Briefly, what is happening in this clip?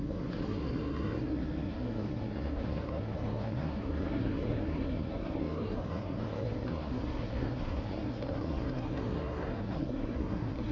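Royal Enfield Classic 350's single-cylinder engine running under way.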